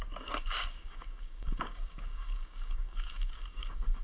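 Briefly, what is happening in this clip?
A wet fishing net being gathered up and stuffed into a container at the side of a wooden boat: irregular rustling and scraping with a few sharp knocks, over a steady low rumble.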